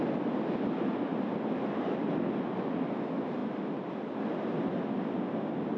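Strombolian eruption of Yasur Volcano: a steady, dense rushing of gas and lava spatter jetting from the crater vent, easing a little near the end.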